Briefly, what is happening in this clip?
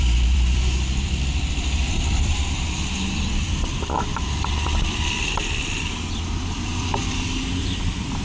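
Team cars in a race convoy driving slowly past, with a steady engine rumble and road noise.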